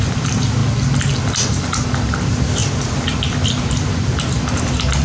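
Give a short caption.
Young macaque chewing jackfruit: irregular small wet smacking clicks.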